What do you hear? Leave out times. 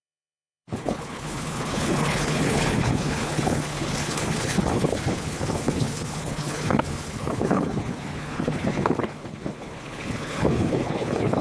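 An engine running at a steady speed under heavy wind buffeting on the microphone.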